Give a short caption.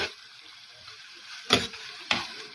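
Beef strips sizzling in a stainless steel pan while they are stirred, the utensil scraping and knocking against the pan.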